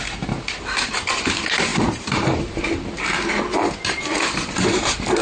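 Cardboard and paper being handled and unfolded: faint, irregular rustles and light taps.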